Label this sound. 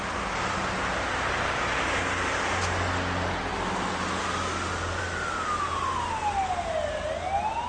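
siren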